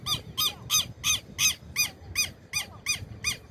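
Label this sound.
animal call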